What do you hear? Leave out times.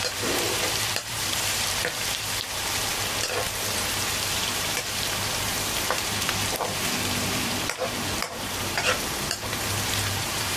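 Sliced shallots sizzling steadily as they fry in a non-stick wok.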